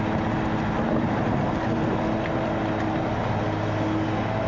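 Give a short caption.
Heavy diesel earthmoving machinery, a trencher and an excavator, running steadily under load while digging a trench.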